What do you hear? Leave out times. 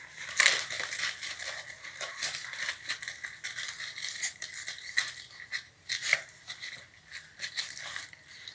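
Two pitbull puppies wrestling on a gritty concrete floor: irregular scuffs, scrapes and small clicks of paws and claws.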